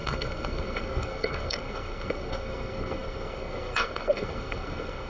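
Chewing a mouthful of fried rice: soft wet mouth sounds with small clicks, and one sharper click about three and a half seconds in.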